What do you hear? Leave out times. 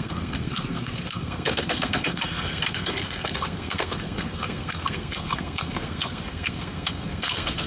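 Chewing and biting into cooked frog: irregular wet, crunchy clicks from the mouth and fingers.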